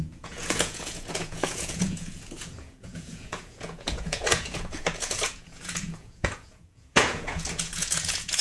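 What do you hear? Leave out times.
Foil wrapper of a Mosaic football card pack being torn open and crinkled by hand: irregular crackling and rustling.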